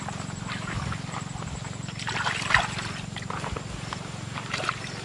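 Hands digging into a wet mud bank in shallow water, with scattered squelches and small splashes over a steady low drone.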